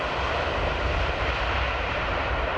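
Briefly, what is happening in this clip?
Jet engines of a Lion Air Boeing 737 running on the runway.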